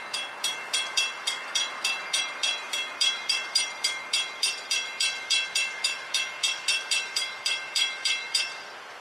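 Railroad grade-crossing warning bell ringing in quick, even strikes, about four a second, while the crossing gates come down. It stops suddenly about eight and a half seconds in, as the gates reach their lowered position.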